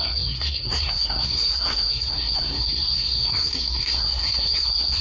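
A steady high-pitched insect trill that runs on unbroken, over faint rustling and light clicks of plants being handled.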